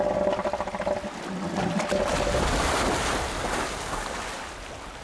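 A southern elephant seal bull gives a low, pulsing call for about two seconds. Then surf washes and splashes around it, fading towards the end.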